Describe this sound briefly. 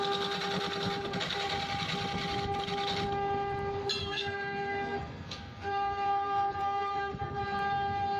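Wood lathe running with a steady pitched whine.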